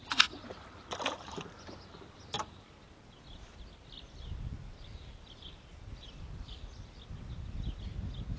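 A few sharp knocks and clicks from gear on a plastic fishing kayak, then water lapping and dripping around the kayak as it moves, with a gusty low rumble of wind on the microphone growing louder near the end.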